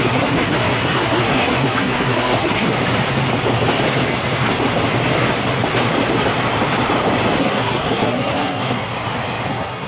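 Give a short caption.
Electric freight train of container wagons passing close by, its wheels clattering over the rail joints.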